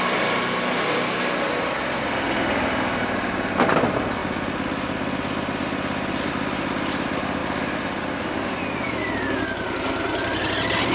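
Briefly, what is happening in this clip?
Wood-Mizer LT40 band sawmill running, its band blade cutting through a log with a steady high hiss over the engine.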